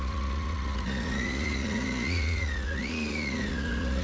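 Motorcycle engine running at low speed, its pitch rising and falling twice as the throttle is opened and eased off while riding slowly.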